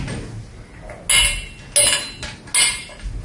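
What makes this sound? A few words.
mixer tap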